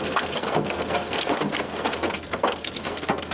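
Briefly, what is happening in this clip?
Hail pelting a truck's windshield and body, heard from inside the cab: a dense, unbroken clatter of many hailstone hits mixed with rain.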